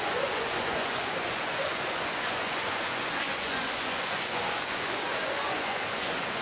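Heavy rain mixed with hail pelting a paved courtyard and tiled roofs: a steady dense hiss with many small sharp ticks of impacts.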